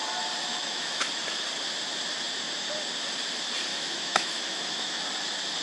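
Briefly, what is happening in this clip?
Steady, high-pitched drone of insects calling in the surrounding woods. A few sharp taps come through it.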